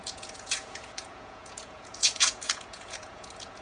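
Sticky tape being picked at and peeled off a small wrapped item by hand: scattered faint crinkles and clicks, a few sharper ones about two and a half seconds in.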